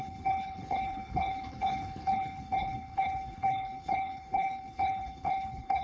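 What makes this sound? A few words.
crossing bell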